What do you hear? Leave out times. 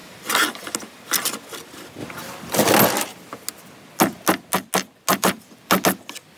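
Irregular clinks, clacks and knocks of hard objects being handled, about a dozen sharp strikes spread unevenly, a few with a brief metallic ring.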